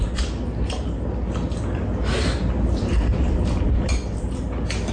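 Close-up eating sounds: wet chewing and slurping, with chopsticks and spoons clicking against bowls now and then, over a steady low rumble.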